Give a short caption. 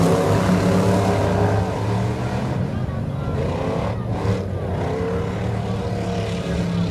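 Stock car engines racing around an oval track, their pitch dropping as they slow for the turns and climbing again as they accelerate out, lap after lap.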